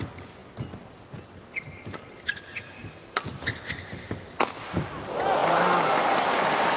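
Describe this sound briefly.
Badminton rally.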